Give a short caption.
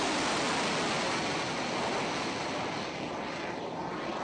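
A short tone that dips and rises.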